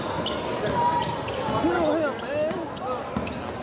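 Live basketball game sound in a gym: a ball bouncing on the hardwood floor, sneakers squeaking in short bursts of rising and falling chirps, and voices of players and the crowd.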